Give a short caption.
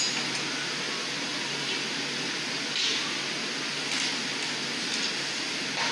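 Several sharp metal clinks and knocks of glassblowing tools and steel blowpipes against the bench's steel rails, the loudest.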